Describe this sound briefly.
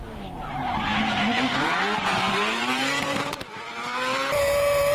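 Mazda RX-7 drift car's engine revving hard, rising and falling again and again through slides, over tyre squeal. The sound cuts abruptly several times from one stretch of driving to the next.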